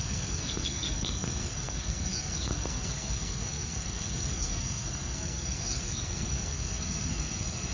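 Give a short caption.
Insects chirping in a steady high drone, with a low rumble underneath and scattered light clicks.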